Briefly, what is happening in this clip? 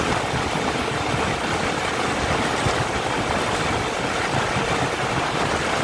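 Steady rushing ride noise, wind on the microphone mixed with tyres rumbling over hexagonal concrete paving blocks, even throughout with no breaks.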